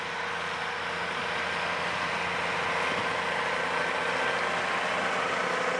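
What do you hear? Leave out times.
New Holland tractor's diesel engine with an open exhaust pipe, running steadily under load while pulling a seed drill, growing louder as the tractor comes up and passes close by.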